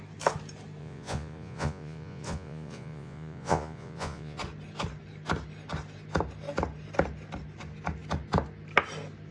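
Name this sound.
food processor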